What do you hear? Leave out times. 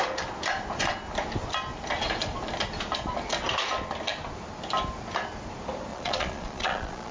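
Irregular metallic clanks and clicks from a one-ton shop crane and its lifting chain as the crane shifts a heavy air compressor across a steel frame.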